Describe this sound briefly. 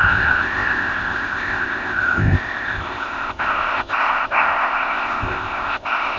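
Si4732 mini radio's receiver audio: steady static hiss as it is tuned up through the low medium-wave band in LSB mode, cutting out for an instant several times as the frequency steps.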